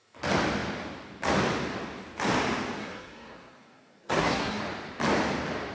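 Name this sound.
drill team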